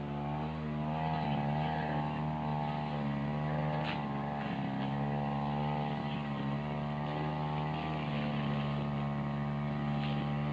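Backpack brush cutter's small petrol engine running at high speed, its pitch wavering up and down as the blade swings through grass, vines and woody undergrowth. A brief sharp knock about three and a half seconds in.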